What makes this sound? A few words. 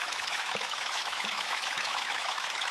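eels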